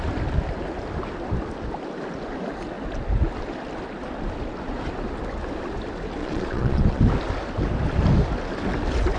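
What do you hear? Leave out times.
Fast, shallow river water rushing over stones, a steady wash, with wind buffeting the microphone in uneven low gusts.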